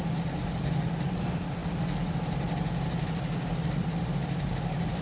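Graphite pencil shading on drawing paper in light, rapid strokes, over a steady low hum.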